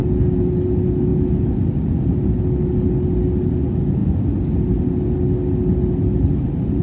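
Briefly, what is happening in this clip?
Steady cabin noise of an Airbus A320-232 in flight, heard from a window seat over the wing: a low rumble of airflow and its two IAE V2527-A5 engines.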